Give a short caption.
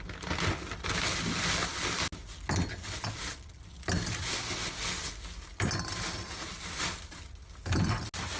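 Water from a kitchen tap splashing into a stainless-steel bowl of frozen shrimp.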